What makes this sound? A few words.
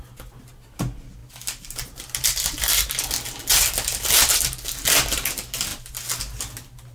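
foil wrapper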